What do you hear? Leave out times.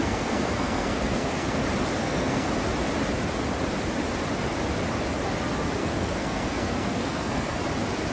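Iguazu Falls, a large waterfall: a loud, steady rush of falling water that goes on without a break.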